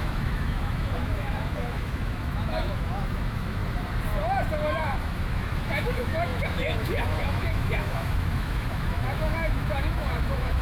新勢公園, Pingzhen Dist., Taoyuan City - in the Park
in the Park, Old man, Traffic sound